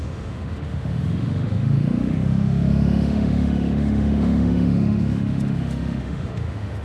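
A motor vehicle's engine passing by: a low hum that swells for a few seconds and then fades away.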